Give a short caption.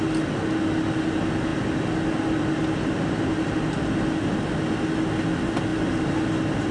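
Boeing 747-400 jet engines heard from inside the cabin while the airliner taxis: a steady rumble and hiss with a low engine tone.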